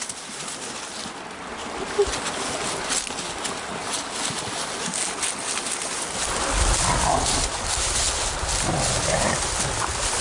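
A young animal making a few short calls, over light rustling and clicks, with a low rumble coming in about six seconds in.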